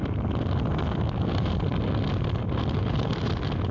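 Passenger ferry under way: its engine runs with a steady drone, mixed with wind buffeting the microphone.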